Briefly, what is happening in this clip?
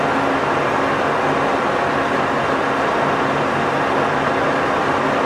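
A geared-head metal lathe running with its spindle turning at a steady speed: an even mechanical whirr with a constant low hum from the headstock.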